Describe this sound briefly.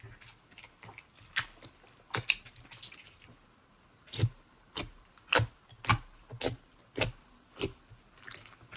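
Slime being kneaded and squeezed by hand in a bowl, giving irregular runs of sharp pops and clicks with short pauses between them.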